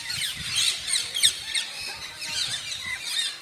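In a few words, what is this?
birds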